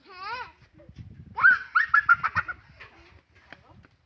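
A chicken cackling: a short wavering call, then a louder burst of rapid rising squawks about one and a half seconds in.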